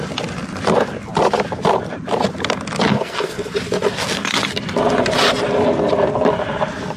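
Metal skateboard trucks being unclipped from Qwik Trucks quick-change mount plates on the deck: an irregular series of sharp clicks, knocks and scrapes from the metal hardware and the deck.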